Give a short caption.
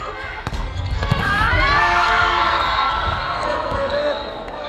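Volleyball rally on a hardwood gym court: the ball struck by hands and forearms in sharp slaps, sneakers squeaking briefly on the floor, and players calling out to each other.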